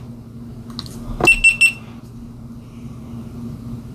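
GoPro Hero 9 Black camera powering on: a click from the button press about one and a half seconds in, then three quick high-pitched startup beeps in a row.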